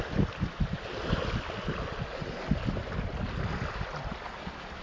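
Small waves washing against the lakeshore, with wind buffeting the microphone in low thumps, most of them in the first second or so.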